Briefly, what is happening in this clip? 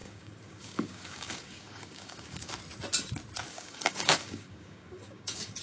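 Glazed ceramic bowls being unpacked from bubble wrap: crinkling and rustling of the plastic wrap, with a few sharp clinks of ceramic knocking against ceramic.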